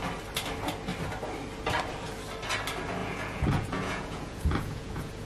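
Light scattered clicks and scraping from handling a metal PC case and fingernails picking at a sticky foot pad on its base, with two sharper knocks in the second half.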